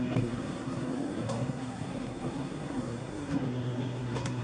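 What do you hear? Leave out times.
Large gantry FDM 3D printer running a print: its motors whine in tones that keep stepping up and down as the print head shuttles across the bed, over a steady hiss.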